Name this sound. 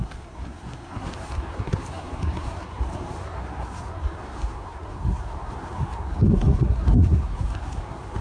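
horse hooves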